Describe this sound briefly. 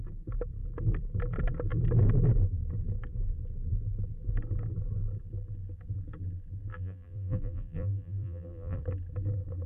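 Underwater noise picked up through a camera housing on a speargun.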